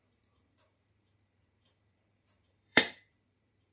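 Rocktol SK02 multitool pliers' wire cutter snipping through hard wire: two sharp snaps about a second apart, near the end.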